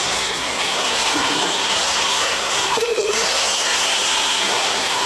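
Electric brushless RC stadium trucks racing on a dirt track: a steady mechanical noise with a wavering high motor whine. A short steady tone sounds about three seconds in.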